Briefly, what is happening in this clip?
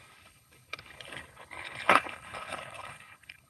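A wire cage rat trap being handled in dry rice stubble.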